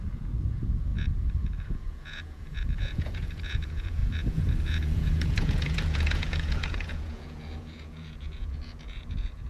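Chairlift cable and chair grip running over a lift tower's sheave wheels: a run of clicks and rattles that grows denser and loudest about five seconds in as the chair passes under the tower, then stops, over a low rumble and wind on the microphone.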